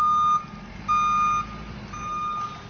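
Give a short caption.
JCB telescopic wheel loader's reversing alarm beeping as it backs up.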